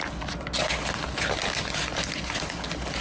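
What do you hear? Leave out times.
Clear plastic binder pouch and paper banknotes crinkling and rustling as cash is handled and slipped into the pouch.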